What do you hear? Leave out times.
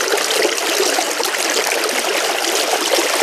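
Steady running water, a stream flowing.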